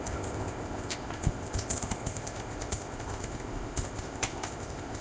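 Computer keyboard typing: faint, irregular key clicks as a line of code is typed.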